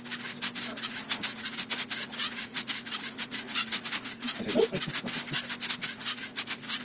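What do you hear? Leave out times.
LEGO Mindstorms 'Tilted Twister' Rubik's cube solver at work: its motors turn and flip the cube in quick succession, giving a continuous rapid clicking and scraping rattle of plastic parts and cube layers, over a steady faint hum.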